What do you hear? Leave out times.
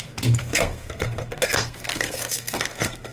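Foil trading-card pack wrapper crinkling in the hands, with scattered clicks and taps of card and cardboard.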